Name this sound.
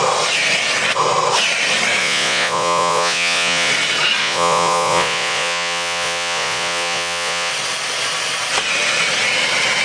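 vacuum cleaner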